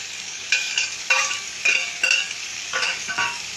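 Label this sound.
frying pan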